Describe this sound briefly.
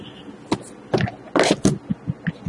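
Cardboard trading-card boxes being handled, moved and opened.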